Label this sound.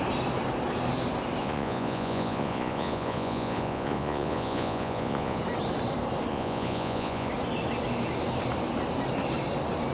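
insects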